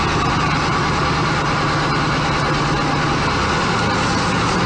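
Heavy vehicle's engine running steadily at low revs, an even drone.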